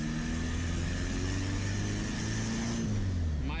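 Turbocharged VW Gol engine heard from inside the cabin, pulling with its pitch climbing for about two seconds, then dropping as the revs fall.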